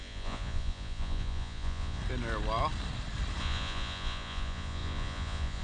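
Steady wind rumble on the microphone, with one short rising tone about two seconds in.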